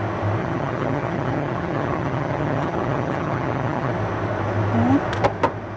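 Steady rumbling hum of a gas burner under a pot of water boiling pempek fish cakes. Near the end come two sharp knocks, the wooden stirring spoon striking the pot.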